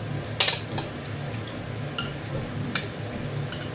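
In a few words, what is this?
spoon and jar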